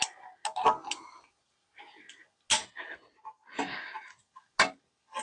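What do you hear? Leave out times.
Irregular metallic clicks and clinks from a clamp and locking pliers being worked on a brake caliper, forcing the caliper piston back into its bore to make room for new pads.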